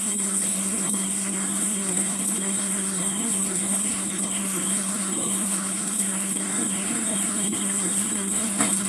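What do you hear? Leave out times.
Two small oscillating-cylinder (wobbler) model steam engines running together: a steady high hiss of steam over a constant hum, with a few faint clicks.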